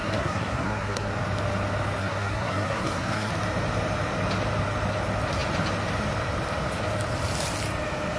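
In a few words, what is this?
excavator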